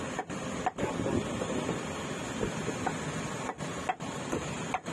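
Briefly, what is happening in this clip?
A cleaver chopping meat on a chopping block: sharp chops, some single and some in quick runs of several, at irregular intervals over steady background noise and voices.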